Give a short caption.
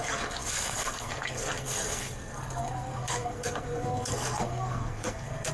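Metal spatula stirring sardines in sauce in a wok, scraping and knocking against the pan.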